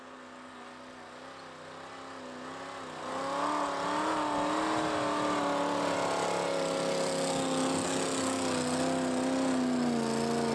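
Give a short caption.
Toyota 1UZ-FE 4.0-litre V8 in a 1989 Toyota Pickup, revving under load as the truck plows through deep snow.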